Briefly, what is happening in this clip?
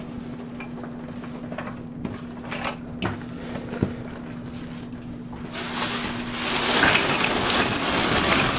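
Gloved hands squishing and turning raw ground beef in a large stainless steel bowl, with small squelches and ticks.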